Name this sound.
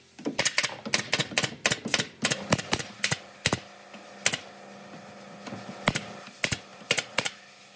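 nail gun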